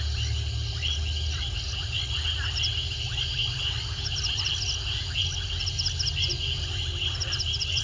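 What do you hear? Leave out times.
Night insect chorus: crickets trilling continuously.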